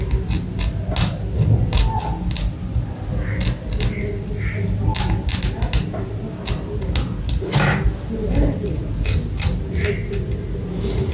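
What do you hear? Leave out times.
Wooden toothpick scraping and picking dirt out of the engraved pattern of a small antique brass vase: a faint, irregular run of short scratches and ticks.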